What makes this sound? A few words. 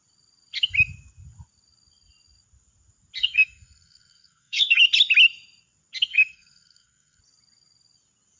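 bulbul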